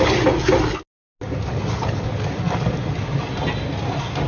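A cow being milked by hand: milk squirts hit a steel pot in a quick, even rhythm. The sound cuts out briefly about a second in. After that it comes back as a softer, steadier sound of streams into foamy milk over a low rumble.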